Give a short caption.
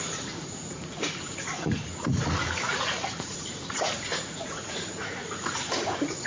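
Water sloshing and lapping against a small boat's hull as it glides slowly along a still creek, with a few scattered soft knocks and splashes.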